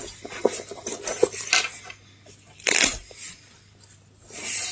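A black nylon camera bag being handled: light rustling and small clicks of the fabric and fittings. There is one loud knock about three seconds in as the bag is set down on a wooden table, then a brief scraping rustle near the end.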